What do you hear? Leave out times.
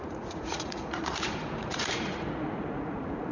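G36-style electric gel ball blaster firing single shots.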